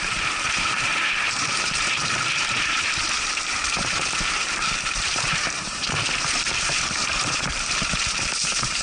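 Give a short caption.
Mountain bike descending a rough dirt singletrack at speed: a steady rush of wind on the microphone and tyres on dirt and dry leaves, with constant rattling and knocks from the bike over stones and roots.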